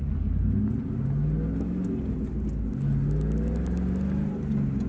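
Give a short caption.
1998 Pontiac Trans Am's LS1 V8 engine and exhaust heard from inside the cabin while driving: a deep, loud rumble whose pitch climbs, drops back and climbs again several times as the car accelerates.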